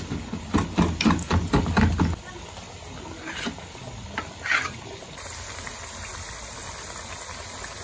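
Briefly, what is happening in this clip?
Knife cutting through dough on a wooden cutting board.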